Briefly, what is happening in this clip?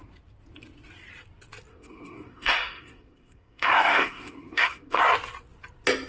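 Metal spoon clinking and scraping against a frying pan and glass spice bowls as seeds are tipped into oil and whole garlic is stirred and broken up.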